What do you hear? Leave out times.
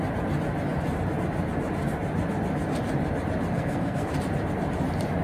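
A cloth wrapped around the fingers rubbing back and forth over a suede shoe upper, a soft, steady scratchy brushing.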